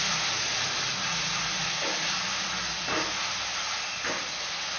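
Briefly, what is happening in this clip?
Food sizzling in a frying pan, the hiss slowly dying down, while a wooden spatula stirs it and knocks and scrapes against the pan now and then.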